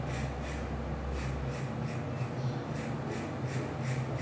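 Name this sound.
razor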